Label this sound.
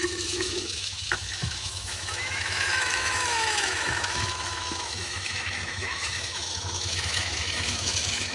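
spray foam can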